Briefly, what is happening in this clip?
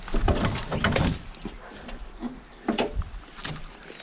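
Footsteps crunching and rustling in dry undergrowth.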